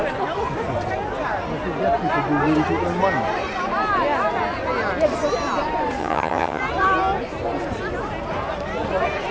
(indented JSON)
{
  "title": "Hoogstraat, Abcoude, Netherlands - Kingsday in Abcoude",
  "date": "2018-04-30 12:16:00",
  "description": "Moving audio (Binaural) on a flea market at Kingsday in the Netherlands.",
  "latitude": "52.27",
  "longitude": "4.97",
  "altitude": "6",
  "timezone": "Europe/Amsterdam"
}